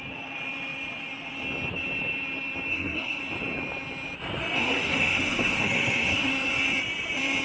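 Several motorcycles riding together in a group, their engines running with street traffic noise; the sound grows louder about halfway through.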